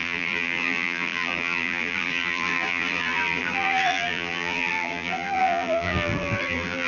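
A flock of young broiler chicks peeping together: a dense, steady high chatter. A couple of soft low knocks sound about six seconds in.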